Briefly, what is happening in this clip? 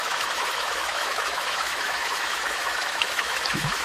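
A steady, even outdoor hiss like trickling water, with a few soft low thumps scattered through it.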